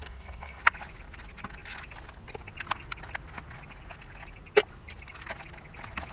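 Fish coated in ground toasted rice being handled and packed by hand into a plastic container: scattered small clicks, taps and rustles, with a sharper tap about half a second in and the loudest one about four seconds in.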